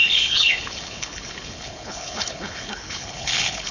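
Small birds chirping in quick repeated notes through the first second, then a fainter outdoor background with a short hissing burst of noise about three and a half seconds in.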